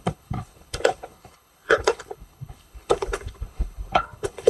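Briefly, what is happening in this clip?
Knocks and clicks of lamb shanks, garlic cloves and ginger being dropped and pressed into a large metal cooking pot.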